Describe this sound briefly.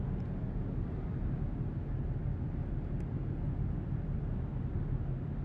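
Steady low rumble of the Shin Nihonkai Ferry car ferry Lavender under way, heard from its open upper deck, with wind noise mixed in.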